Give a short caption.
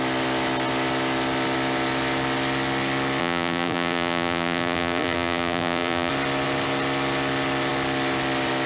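Loud exhaust note of a 2014 Honda Grom's 125cc single-cylinder four-stroke through a Yoshimura full exhaust system, heard right beside the muffler while the bike rides at a steady speed.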